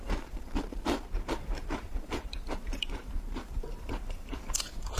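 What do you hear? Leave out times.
Close-miked chewing and crunching of crispy fried food, a dense run of sharp crackling bites.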